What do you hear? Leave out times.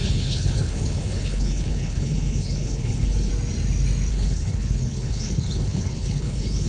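Outdoor ambience: birds chirping in short, repeated falling calls over a low steady rumble.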